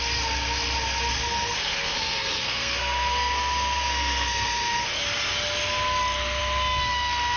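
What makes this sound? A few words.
angle grinder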